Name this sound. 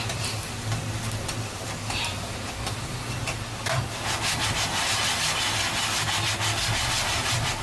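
frying pan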